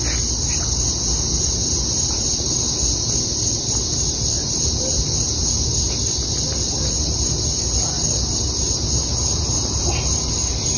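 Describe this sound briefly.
Insects trilling in a steady, high-pitched chorus that pulses rapidly, over a low rumble.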